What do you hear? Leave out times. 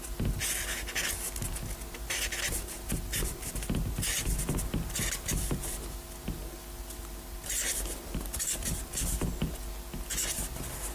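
Marker pen writing digits, short irregular scratchy strokes on the board one after another.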